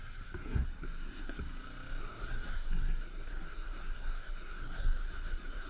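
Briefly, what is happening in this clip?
G-max 150 motorcycle riding along a wet street, its engine drone under heavy wind rumble on the microphone.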